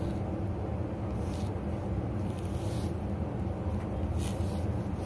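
A steady low rumble runs under a few brief, faint scratchy rustles, about every two seconds, as a hand brush is worked through fursuit fur and the fur is cleaned out of it.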